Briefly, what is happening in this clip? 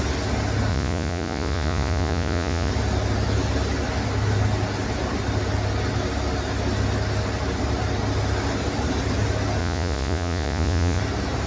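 Wright Eclipse SchoolRun bus under way, heard from its rear seats: a low, pulsing drone from the diesel engine and drivetrain, mixed with steady road noise.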